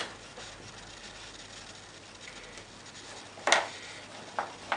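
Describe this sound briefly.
Handling sounds of drawing at an easel: faint rubbing and scratching of marker and pastel on paper, with about five short sharp clicks and knocks.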